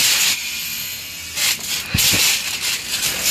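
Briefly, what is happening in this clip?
Bouncing on a trampoline.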